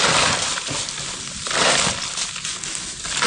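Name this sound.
straw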